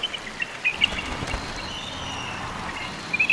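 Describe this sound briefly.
Bald eagle calling.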